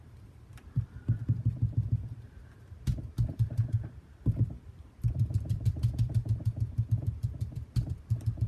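A large foam ink dauber tapped quickly up and down on cardstock, in several runs of soft, rapid taps with short pauses between.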